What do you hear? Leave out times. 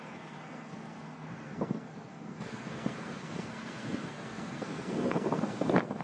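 Articulated tipper lorry's diesel engine running steadily.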